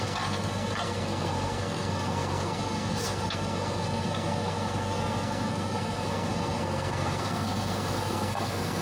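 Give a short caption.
JCB 3DX backhoe loader's diesel engine running steadily while the backhoe digs soil, with scattered clanks and knocks.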